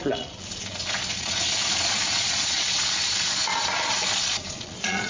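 Hot oil sizzling in a kadai as green chillies and curry leaves go into a tempering of mustard seeds, urad dal, fennel and garlic. The sizzle swells about half a second in and dies down near the end.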